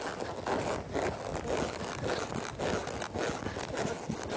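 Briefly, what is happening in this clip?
A horse's hooves landing in soft, deep arena dirt at a lope, as a series of muffled, irregular thuds.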